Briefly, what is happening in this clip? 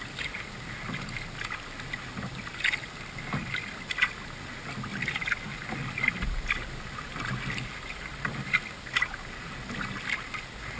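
Kayak paddling on calm water: paddle blades dipping and dripping in a run of small, irregular splashes.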